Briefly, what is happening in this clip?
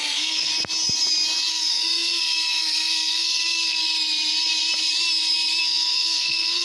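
Small electric gear motor of a cable-powered model tractor whining steadily under load as it pulls a loaded model trolley.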